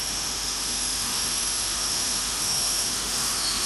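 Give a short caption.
Jumbo vertical flat glass washing machine running.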